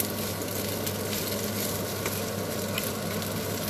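Macaroni with minced meat and grated carrot sizzling steadily in a frying pan while being stirred with a wooden spatula, with a few light scrapes and clicks of the spatula against the pan.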